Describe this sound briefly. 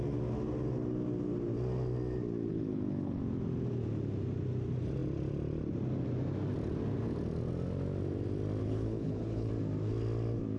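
Pit bike's single-cylinder engine heard from on board, revving up through each short straight and dropping off into each corner.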